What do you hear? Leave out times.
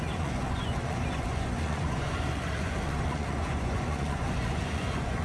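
An engine running steadily at idle, a low even drone, with a few faint bird chirps over it.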